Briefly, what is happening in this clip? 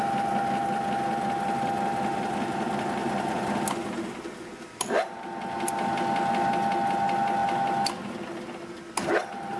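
An IBARMIA AZ 32 V pillar drilling machine runs unloaded with a steady mechanical whine.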